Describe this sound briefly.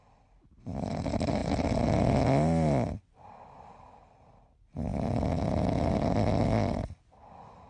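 Sleeping dog snoring.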